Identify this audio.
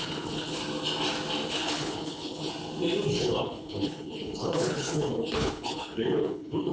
Sound effects > Other
TV sound coming from the living room and knife chopping sounds from the kitchen